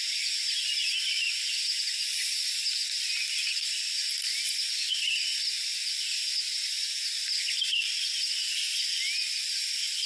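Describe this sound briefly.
Outdoor evening ambience: a steady, shrill insect chorus trilling without a break, with scattered short bird chirps and a few faint clicks.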